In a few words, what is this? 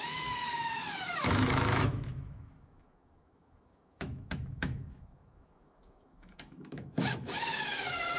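cordless drill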